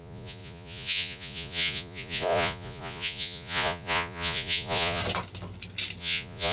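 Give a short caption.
Handling noise as the probe's thin wire is unwound from a small plastic kitchen thermometer: irregular scratching, rustling and light plastic clicks.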